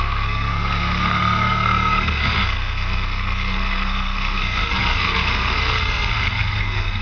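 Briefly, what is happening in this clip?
Motorcycle engine running steadily under way, heard from a camera mounted on the bike, with heavy wind noise over the microphone.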